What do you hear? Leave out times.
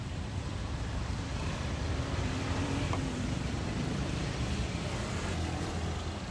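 Steady street traffic noise, a low rumble of passing motorbikes and cars.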